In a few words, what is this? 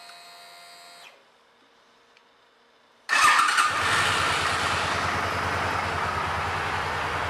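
motorcycle engine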